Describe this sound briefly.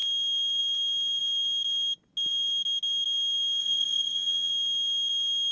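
Radex radiation meter's alarm sounding, a loud, steady high-pitched tone with two brief breaks. It is set off by the high dose rate from the uranium-ore ceramic jar, about 1.24 microsieverts per hour against a background of 0.23.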